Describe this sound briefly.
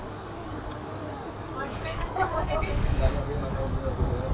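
Indistinct people's voices talking.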